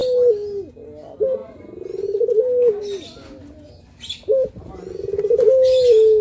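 Male ringneck dove (puter) giving its full manggung coo three times over. Each phrase opens with a short rolling, rising trill and runs into a long drawn-out coo that drops away at the end.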